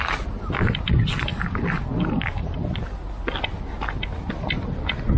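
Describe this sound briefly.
Footsteps of a walker on an uneven path: irregular crunching clicks with a few heavier thuds.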